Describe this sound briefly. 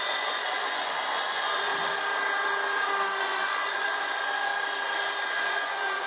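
Electric router running at speed with a steady high whine as its bit cuts through the tabs holding plywood boat-kit parts in their sheet.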